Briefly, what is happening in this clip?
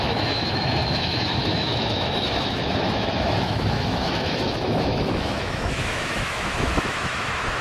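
Jet engines of a large four-engine transport running loud through a landing on an ice runway.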